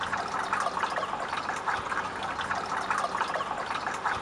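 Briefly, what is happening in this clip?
Small solar cascade garden fountain: water trickling and splashing steadily from a tipped bucket into a tree-stump basin and on down into water-filled buckets.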